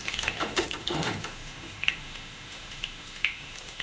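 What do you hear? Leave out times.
Broken papad pieces deep-frying in a pan of hot oil: a steady bubbling sizzle with frequent sharp, irregular crackles and pops.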